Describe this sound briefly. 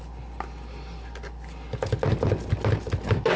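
Two plastic spatulas chopping and scraping a freezing mixture on the cold metal plate of a rolled ice cream pan.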